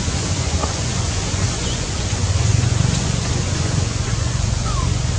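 Steady outdoor background noise: an even hiss with a low rumble underneath. A few faint, short whistle-like sweeps come through, one about two seconds in and a falling one about five seconds in.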